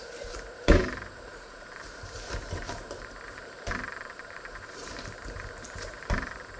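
Hands working a ball of dough in a stainless steel bowl: soft rustling and handling noise, with three knocks of the bowl. The loudest comes about half a second in, the others near the middle and towards the end.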